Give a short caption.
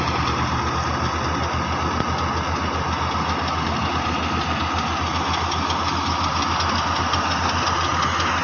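Tractor-powered wheat thresher running steadily under load as wheat is threshed. The tractor's diesel engine gives a low, rapid throb beneath a steady high-pitched whine and the rushing noise of the machine.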